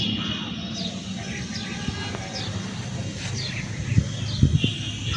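Birds chirping: short falling chirps, one or two a second, over a low steady hum, with two soft knocks about three and a half to four and a half seconds in.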